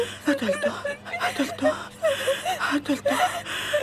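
Women crying, with short broken sobs and gasping breaths.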